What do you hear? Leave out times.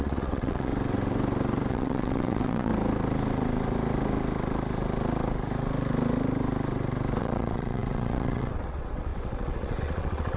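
KTM 390 Adventure's single-cylinder engine running as the bike is ridden, its note rising and falling with the throttle.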